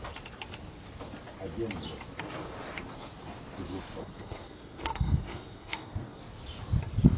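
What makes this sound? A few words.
wrench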